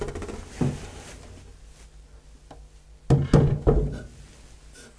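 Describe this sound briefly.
A loose-fitting pine drawer being pulled out of its chest: wooden rubbing and light knocks as it slides free.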